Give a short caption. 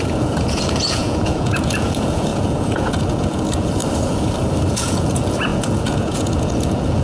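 Irregular sharp clicks and taps from a house finch pecking and cracking seed in a clear plastic window feeder. A steady low outdoor rumble runs underneath.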